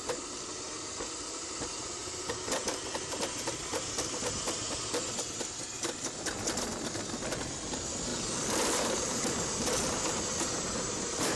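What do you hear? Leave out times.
Wheeled summer bobsled running down a stainless-steel trough track.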